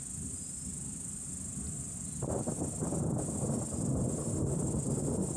Summer storm arriving bringing some cooler weather